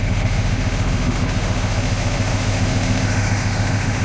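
Jeep Tornado 230 overhead-cam straight-six idling steadily and smoothly, fresh from a new timing chain and gears.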